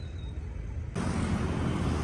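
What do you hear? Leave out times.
A low steady rumble.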